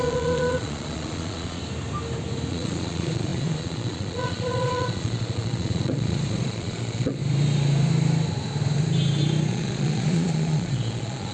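Road traffic running with a vehicle horn tooting briefly at the start and again about four and a half seconds in. Two faint knocks come around five and a half and seven seconds in.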